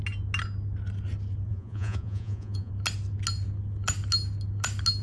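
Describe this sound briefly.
Solid brass Zippo lighter being handled: a series of sharp metallic clicks and clinks with a brief ring, as its hinged lid snaps and its insert is fitted into the brass case.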